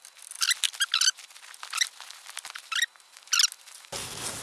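A scattering of short, high squeaks as a fuel pipe on a diesel engine is worked off its connector with pliers and a screwdriver.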